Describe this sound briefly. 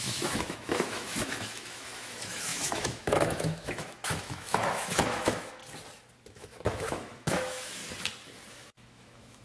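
Cardboard shipping boxes being opened by hand on a stone countertop: flaps pulled apart and packing tape slit with a box cutter, with irregular crinkling, scraping and knocks.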